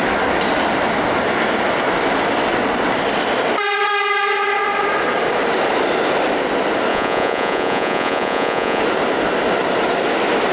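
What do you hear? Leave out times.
R46 subway train running into and through a station with steady rail and wheel noise as the cars pass along the platform.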